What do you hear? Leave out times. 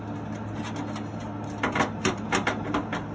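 Screwdriver driving motherboard screws into the standoffs of a steel PC case: scattered groups of small metallic clicks and taps, over a steady low hum.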